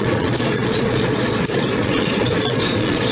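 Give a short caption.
Kitchen knife cutting through a soft potato-dough log on a marble slab.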